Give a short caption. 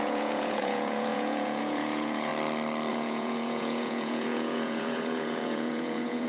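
Modified garden pulling tractor engine running at high revs, its pitch slowly sagging as it drags the weight sled.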